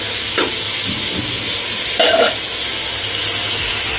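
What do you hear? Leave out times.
Chopped vegetables sizzling steadily as they fry in an aluminium pot.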